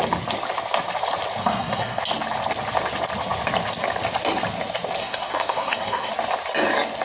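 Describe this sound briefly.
A semolina-and-potato puri deep-frying in hot oil: a faint, steady bubbling sizzle with scattered small crackles and a few sharper pops.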